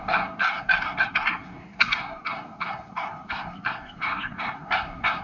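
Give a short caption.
Wild turkey hen yelping and cutting in long runs of rapid notes, several strings broken by short pauses: an agitated hen that wouldn't stop.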